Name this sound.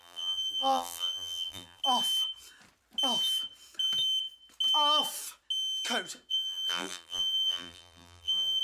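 security alarm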